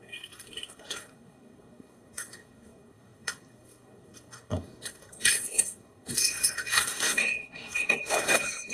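Wire wreath frame wrapped in chicken wire rattling and clinking as it is handled, with a few light clicks at first, then a denser run of metallic jangling with brief ringing tones in the second half as it is lifted and turned.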